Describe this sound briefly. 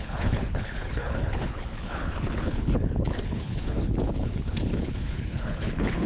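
Wind buffeting the microphone of a mountain bike rider's camera on a fast trail descent, over the rumble of tyres on dirt. Many small knocks and rattles run through it, from the bike jolting over rough ground.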